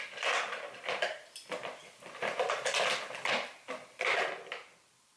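Hands rummaging among small used nail-product containers and tools, which clatter and rustle against each other in irregular knocks. The sound stops about a second before the end.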